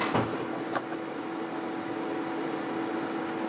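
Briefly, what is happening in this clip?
Hand screwdriver turning a longer screw through a laptop's plastic base into the hinge, with sharp clicks, over a steady fan hum.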